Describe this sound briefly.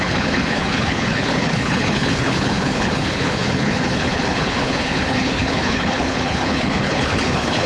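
Freight cars of a long mixed freight train rolling past, a steady loud noise of steel wheels running on the rails.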